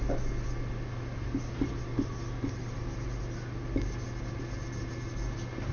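Marker pen writing on a whiteboard: a run of short, faint strokes as words are written out by hand.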